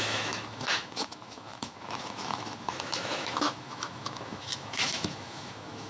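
A small clear plastic cup being handled and its snap-on lid pried off, giving scattered sharp plastic clicks and taps with a little rustling. The sharpest click comes about half a second in, and a quick group of clicks comes near the end as the lid comes free.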